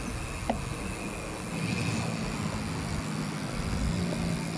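Road traffic noise, with a motor vehicle's engine running close by from about two seconds in and getting a little louder. A single short click comes just under a second in.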